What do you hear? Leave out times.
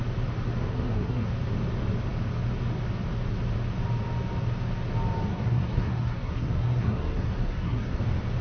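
Steady low mechanical hum under an even background noise.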